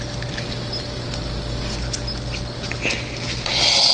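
Fingers working at a small plastic Play-Doh tub while trying to pry its lid open: faint, scattered clicks and scrapes of the plastic over a steady low room hum. Near the end, a louder, breathy, hiss-like noise swells up.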